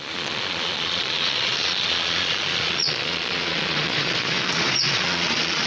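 Steady street traffic noise with engine hum, over which a caged sunbird ('kolibri') gives two short, high chirps, about three and five seconds in.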